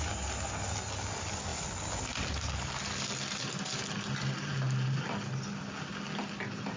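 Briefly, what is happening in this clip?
Cooking sounds: a utensil stirring food, with irregular light clicks and a soft hiss.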